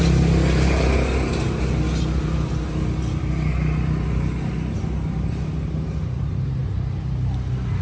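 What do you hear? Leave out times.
A steady low engine hum, as of a motor running nearby.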